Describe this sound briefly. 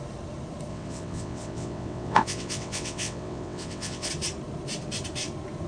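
Folded cotton pad rubbing pastel powder onto paper through a cut paper stencil, in repeated short scrubbing strokes with brief pauses between them.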